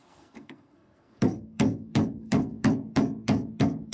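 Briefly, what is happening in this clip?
Hammer tapping transfer punches down into snug drilled holes: a few sharp taps.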